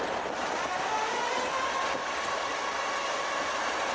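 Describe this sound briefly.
Pair of Class 37 diesel locomotives approaching and running past at low speed, growing steadily louder.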